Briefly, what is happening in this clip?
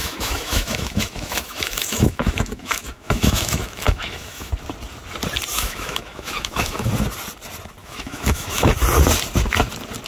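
Battered cardboard shipping box being handled and opened: irregular bursts of packing tape tearing and cardboard crinkling and scraping, with an occasional sharp knock.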